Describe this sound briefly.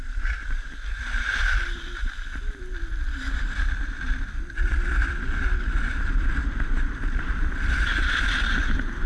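Wind buffeting a GoPro Hero3 Black's microphone and skis hissing over packed snow on a downhill run.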